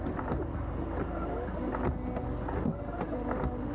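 Off-road 4x4's engine idling, heard from inside the cabin, as a steady low hum with scattered knocks and rattles and one sharp thump about three seconds in.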